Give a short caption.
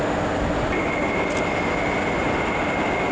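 Steady machinery and ventilation noise of a car assembly plant floor.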